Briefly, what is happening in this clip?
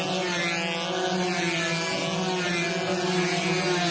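Two-stroke 120cc underbone race motorcycles running hard at high revs, a steady high buzz.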